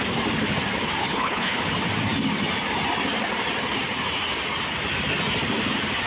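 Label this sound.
train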